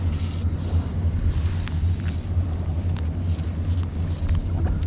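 Steady low engine hum, with fly line hissing faintly as it is stripped by hand and a few light ticks.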